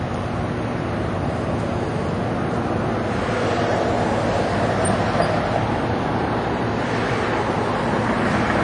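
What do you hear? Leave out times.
Street traffic noise: passing cars, steady throughout.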